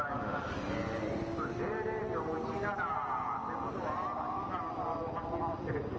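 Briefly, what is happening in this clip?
Suzuki GSX1400's inline-four engine revving up and down over and over, its pitch rising and falling as the bike accelerates out of and slows into tight turns around cones.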